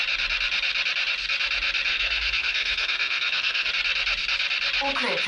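Steady rasping static hiss from a spirit-box radio sweep, flickering rapidly. A brief voice-like fragment comes through about five seconds in.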